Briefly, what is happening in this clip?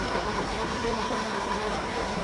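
DR class 120 'Taigatrommel' diesel locomotive (Soviet-built M62) running its two-stroke V12 diesel under power with the brakes held on: a loud, steady racket with a constant hum through it.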